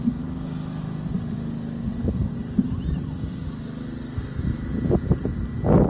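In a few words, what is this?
engine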